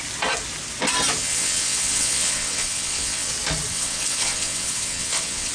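Chicken and mixed vegetables sizzling on a hot steel flat-top griddle while a metal spatula tosses them, clicking and scraping on the steel every second or so. The sizzle swells about a second in.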